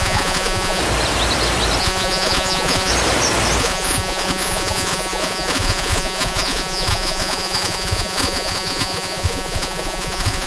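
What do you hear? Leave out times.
Steady hiss under distant songbirds chirping and trilling high in pitch, in several spells.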